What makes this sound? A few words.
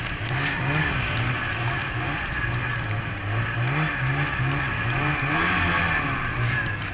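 snowmobile engine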